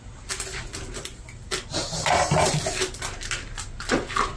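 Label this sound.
paper rustling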